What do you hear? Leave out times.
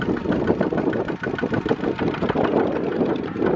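Kubota two-wheel walking tractor's single-cylinder diesel engine chugging steadily with an even firing beat, working under load as it pulls a trailer through deep mud.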